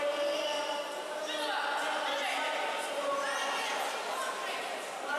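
Many overlapping voices echoing in a large sports hall: indistinct crowd chatter and calls from the spectators.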